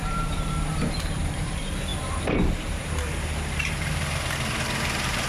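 Suzuki S-Presso's 1.0-litre three-cylinder engine idling steadily, with a car door shut once with a loud thump about two and a half seconds in.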